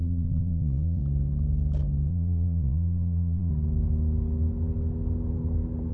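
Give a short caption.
Car engine and road noise heard from inside the cabin as the car pulls away from a stop.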